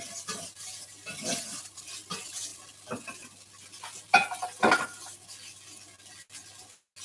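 Tofu cubes frying in a hot pan, stirred and scraped with a spoon as they stick to the pan, with a light sizzle; two sharper clanks of the spoon against the pan about four and a half seconds in.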